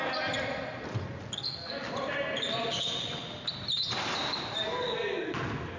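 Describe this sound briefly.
Basketball being dribbled and bouncing on a hardwood gym court, with repeated sharp knocks, mixed with players' voices calling out and echoing in a large gymnasium.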